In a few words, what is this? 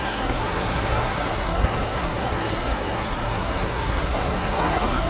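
ambient noise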